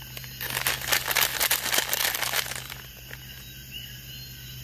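Plastic M&M's candy bag crinkling as a hand rummages in it for a candy, starting about half a second in and stopping about three seconds in.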